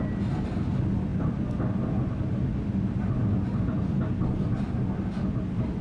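Steady rumble of a moving Long Island Rail Road electric commuter train, heard from inside the passenger car, with scattered faint clicks from the wheels on the track.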